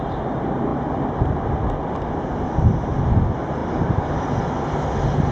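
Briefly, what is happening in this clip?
Electric passenger train approaching on the line, its steady running noise growing gradually louder.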